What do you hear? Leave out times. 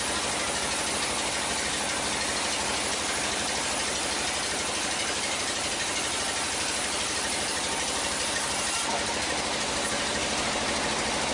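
Sawmill band saw cutting lengthwise through a dry log, a loud, steady sawing noise over the constant hum of the machine.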